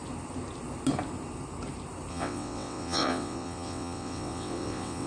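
Black plastic tongs tossing marinated beef slices in a ceramic dish, knocking against the dish a few times; the loudest is a quick double knock about three seconds in.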